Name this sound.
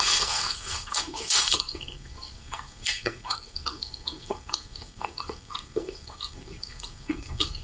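eating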